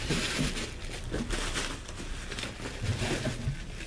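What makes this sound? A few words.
packaging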